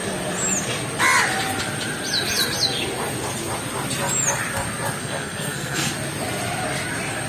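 Birds calling outdoors: one louder, harsher call about one and a half seconds in, a quick cluster of high chirps soon after, and short high chirps now and then.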